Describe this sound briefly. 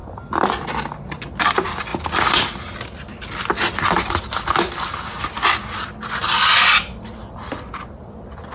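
A paper plate handled by hand on a cutting mat: the paper rubbing and scraping against the mat and fingers, with sharp crackles.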